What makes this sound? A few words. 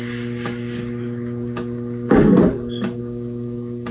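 batter sizzling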